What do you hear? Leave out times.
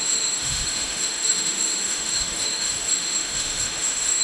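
Altar bell ringing continuously and steadily at a high pitch during the elevation of the host, marking the consecration at Mass.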